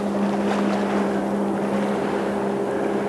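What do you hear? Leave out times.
A motor running with a steady low hum over the constant rush of river water.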